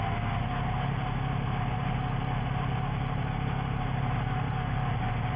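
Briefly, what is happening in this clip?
Truck-mounted rotary snow blower running steadily as it bores into a deep snow bank and throws snow out of its chute: the truck's engine drones low under load, with a steady whine from the blower above it.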